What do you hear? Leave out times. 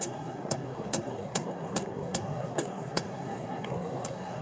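Hand hammer striking steel on an anvil.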